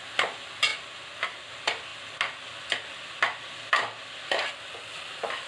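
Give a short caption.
Noodles and vegetables stir-frying in a pan, sizzling steadily.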